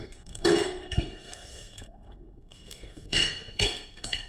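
A metal fork clinking against a ceramic plate of noodles: about six sharp, ringing clinks, the loudest a little over three seconds in.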